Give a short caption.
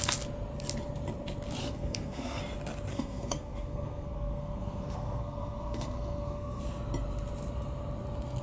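Light handling sounds of a sandwich being put together on a plate.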